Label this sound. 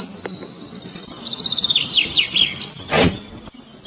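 bird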